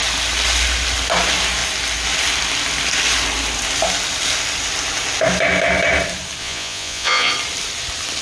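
Minced meat, rice and mixed broccoli, cauliflower and carrot sizzling in a frying pan as a wooden spatula stirs through them. A little past the middle come a few loud ringing clanks, then one more about a second later, after which the sizzle is quieter.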